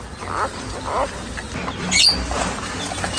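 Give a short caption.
Newborn puppies squeaking: a few short, high squeaks over a low steady rumble.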